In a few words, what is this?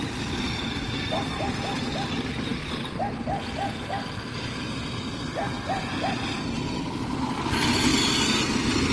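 RC truck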